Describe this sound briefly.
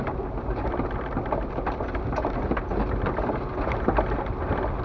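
Off-road vehicle driving slowly along a rough dirt-and-gravel trail, heard from inside the cab: a low engine rumble under a steady crackle of tyres on stones and puddles, with scattered knocks from the bumpy track.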